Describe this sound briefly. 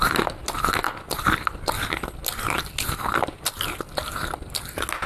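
A person biting and chewing broken clay shards.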